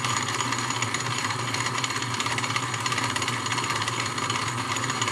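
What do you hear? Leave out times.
1920s Wade bench lathe running steadily under power, its belt drive and old electric motor making a constant mechanical whir with a steady tone, while the tool cuts a spinning wooden workpiece.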